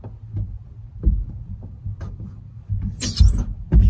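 A hand rubbing and wiping across a truck's window glass: a few faint taps at first, then louder rubbing strokes over the last second and a half.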